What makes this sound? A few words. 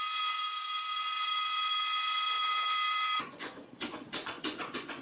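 power tool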